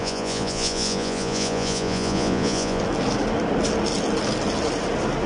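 Crinkling and tearing of shiny foil gift wrap as a present is unwrapped by hand, over a steady machine hum and whir.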